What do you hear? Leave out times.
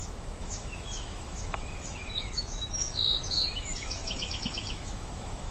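Morning birdsong outdoors: several birds chirping and calling.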